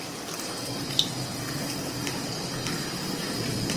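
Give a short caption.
Beef steak sizzling on an electric griddle, with chewing and a few sharp clicks of chopsticks.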